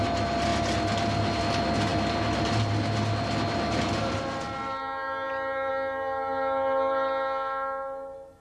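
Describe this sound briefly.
Diesel locomotive rolling down the track, heard from the cab: a steady rumble and clatter with a few sharp clicks.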